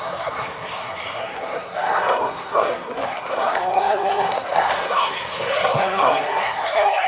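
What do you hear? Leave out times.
Football crowd of many voices shouting and cheering a long run.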